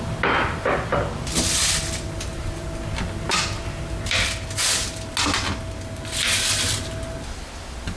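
Metal kitchen tongs clicking and tapping against a metal baking tray as rice cakes are laid out on it, with a couple of short rustles. Under it runs a steady low hum with a faint tone that stops near the end.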